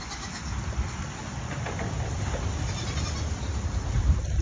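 Goats bleating over a steady low rumble.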